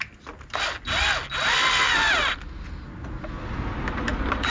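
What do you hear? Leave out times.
Cordless drill-driver running in several short whirring bursts on a two-stroke brush cutter's carburetor mounting screws.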